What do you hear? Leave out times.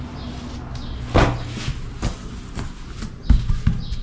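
Pizza dough being rolled out with a wooden rolling pin and pressed flat by hand on a tabletop: irregular knocks and thuds of the pin and hands on the table.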